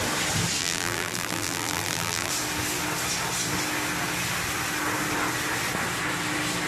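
A high-velocity pet grooming dryer blowing air through its hose onto a wet Shiba Inu's coat: a loud, steady rush of air with a faint motor hum beneath it.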